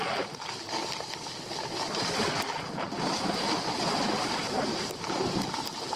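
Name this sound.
skis on snow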